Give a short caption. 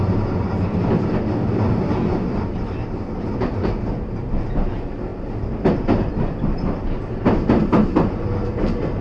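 Kobe Electric Railway commuter train running, heard inside the cab.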